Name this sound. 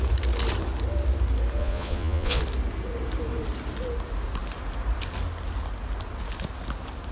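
pigeon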